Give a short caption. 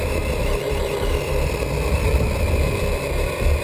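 Onboard sound of an electric RC truck driving: an uneven rumble of drivetrain and tyres over rough ground, with a motor whine that wavers in pitch.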